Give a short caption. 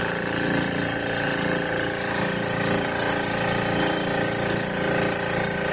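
A small fishing boat's engine running steadily, one constant pitch throughout.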